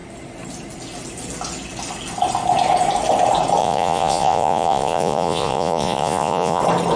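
A thin stream of water poured from a green-clay Yixing teapot's spout into a glass pitcher, splashing as it fills. The pour grows louder about one and a half seconds in and fades out near the end.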